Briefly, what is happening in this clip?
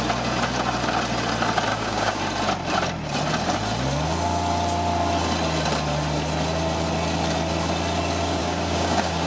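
Toro Dingo compact utility loader's engine running steadily while its Harley power rake works through loose gravel.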